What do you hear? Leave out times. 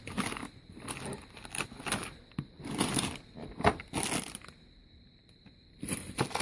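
Plastic parts bags crinkling and a plastic storage drawer being rummaged through, in irregular bursts of rustling.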